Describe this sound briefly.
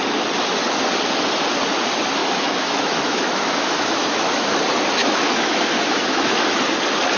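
Creek water rushing in a steady, even wash.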